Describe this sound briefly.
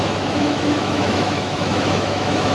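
Steady din of an induction furnace melting SG iron in operation: a constant low hum under a broad, even mechanical noise.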